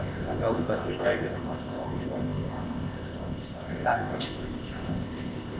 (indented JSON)
{
  "title": "Agios Nikolaos, Corfu, Greece - Agiou Nikolaou Square - Πλατεία Αγίου Νικολάου (Σκαλινάδα του Άγιου Σπυρίδωνα)",
  "date": "2019-04-16 14:04:00",
  "description": "People chatting, eating and passing by.",
  "latitude": "39.63",
  "longitude": "19.92",
  "altitude": "23",
  "timezone": "Europe/Athens"
}